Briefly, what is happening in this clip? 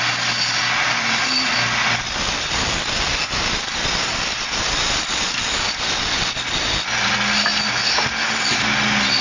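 Wood lathe running while a hand-held turning chisel cuts a spinning wooden spindle: a steady scraping cut over a faint motor hum.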